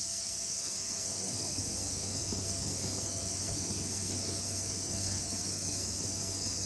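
A loud chorus of cicadas making a steady, dense high-pitched drone over a low hum; it cuts off shortly before the end.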